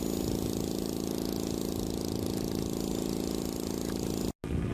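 An engine running steadily at idle. About four and a half seconds in it cuts off abruptly, and wind noise on the microphone follows.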